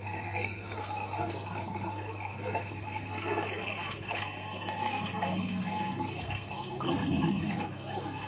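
Bosch Serie 6 front-load washing machine faintly taking in water for a rinse, over a steady low hum.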